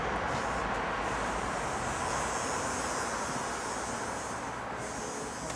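Steady, even hiss of background noise, easing slightly near the end.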